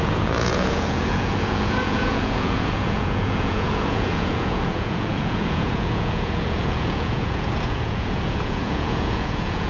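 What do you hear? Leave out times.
Motorcycle engine running on the move, its note rising and falling several times with throttle and gear changes, over steady wind and road rush on the action camera's built-in microphone.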